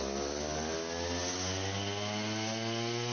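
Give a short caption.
Single-cylinder two-stroke Avenger 85 engine with a CNC cylinder head, running a dyno pull. It idles.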